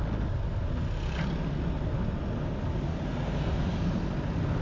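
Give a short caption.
Motorcycle engine running while riding along a town street, under steady road noise, with other traffic around.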